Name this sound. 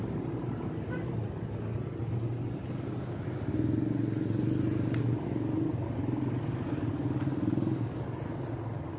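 motorcycle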